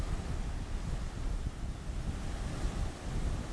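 Rough, churning surf breaking on the beach, with strong wind buffeting the microphone and adding a heavy low rumble.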